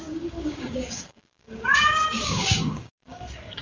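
A single faint cat meow about two seconds in, one call that rises and then falls in pitch, against near silence.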